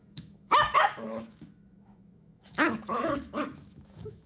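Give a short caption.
Small fluffy white dog barking in three loud bursts.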